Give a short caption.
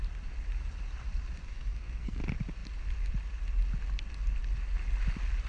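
Volkswagen Amarok pickup driving off-road through tall dry grass and brush. A low engine rumble runs under grass and brush swishing and scraping along the body, with a few sharp knocks from the truck jolting over rough ground.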